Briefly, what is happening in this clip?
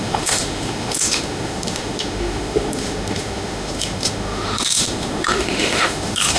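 Close-miked eating sounds: slurping and chewing fried instant noodles, with sharp crunchy bites into raw cucumber scattered through.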